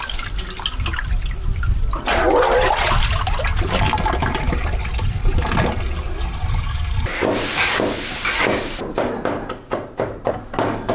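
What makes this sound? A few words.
running water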